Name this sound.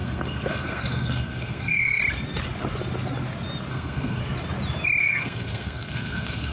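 bird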